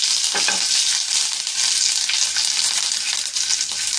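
Mustard seeds, urad dal and curry leaves sizzling and crackling in hot oil in a small nonstick frying pan, a tempering for chutney, with a steady spatter of small pops.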